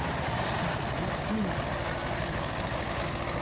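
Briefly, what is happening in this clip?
Diesel engine of a Timberjack 1110D forestry forwarder running steadily under hydraulic load while its crane works.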